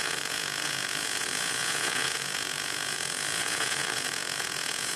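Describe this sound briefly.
MIG welding arc from an ESAB Fabricator running continuously with a steady crackling hiss as it lays a bead of stacked dimes in a swirl pattern on an inside corner joint.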